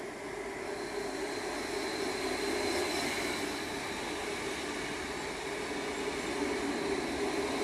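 Stadler FLIRT electric multiple unit (NSB Class 74/75) rolling past along the platform. The steady rumble of its wheels on the rails grows louder over the first couple of seconds, with a thin high whine over it from about a second in.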